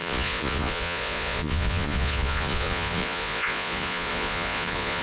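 Cooked oysters being picked out of their shells by hand: soft handling noises and a few sharp clicks of shell, the sharpest about two-thirds of the way through, over a steady fan hum.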